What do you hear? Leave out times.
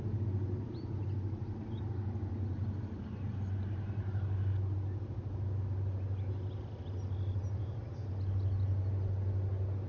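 Freight cars of a Wheeling & Lake Erie loaded stone train rolling by at a distance: a steady low rumble of steel wheels on rail.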